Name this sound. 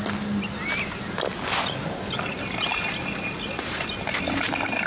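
dog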